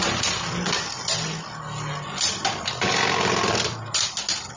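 Two Beyblade Burst spinning tops whirring and rattling across a plastic stadium floor, with several sharp clacks as they strike each other and the stadium wall, a quick cluster of them near the end.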